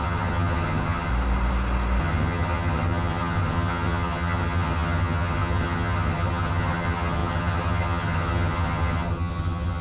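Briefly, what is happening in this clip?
Hot air rework station blowing a steady hiss over a low hum while a chip is reflowed on a logic board.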